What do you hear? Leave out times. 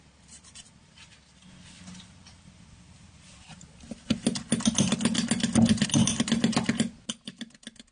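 A utensil beating an egg and flour batter in a ceramic bowl.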